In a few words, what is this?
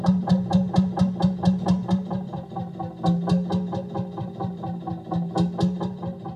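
boat engine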